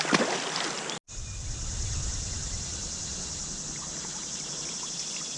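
A few small splashes as a released fish drops back into a shallow creek, then, after an abrupt cut about a second in, the steady wash of the creek's flowing water with a low rumble underneath.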